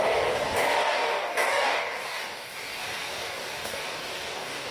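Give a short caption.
Metal-cutting band saw running with a steady hum.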